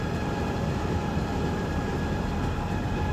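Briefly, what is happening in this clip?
Mercedes-Benz MB-trac 1300 tractor's six-cylinder turbo diesel running at steady road speed, heard from inside the cab.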